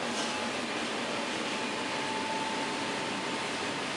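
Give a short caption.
Inside an EP2D electric commuter train running at speed: the steady rush and rumble of the wheels on the rails.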